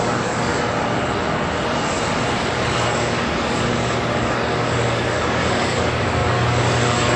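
Pratt & Whitney Canada PT6 turboprop of a Cessna 208B Grand Caravan EX running at taxi power: a steady low propeller drone with a thin high whine over it. It grows slowly louder as the aircraft taxis closer.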